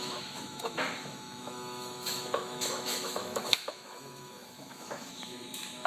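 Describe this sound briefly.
A metal scraper scraping and clicking against a 3D printer's build plate as a printed plastic part is pried off, in irregular short strokes, over a steady machine hum.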